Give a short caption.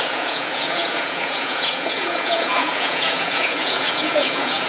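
Outdoor ambience of many small birds chirping and calling, short quick chirps scattered throughout over a steady background hiss.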